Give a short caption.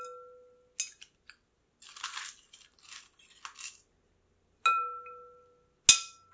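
Ice cubes and a saucepan clinking against a glass bowl of ice water: a couple of ringing clinks from the glass, a noisy rattle, and a sharp knock.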